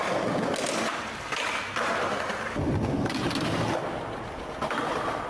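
Skateboard wheels rolling on concrete pavement, broken by several sharp clacks of the board striking the ground.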